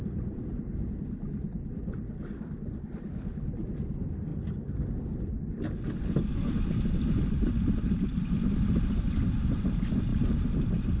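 Boat motor running steadily while trolling, with wind rumbling on the microphone; the sound gets louder a little over halfway through.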